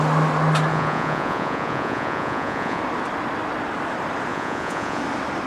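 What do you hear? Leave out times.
Street traffic: a steady hum of passing cars.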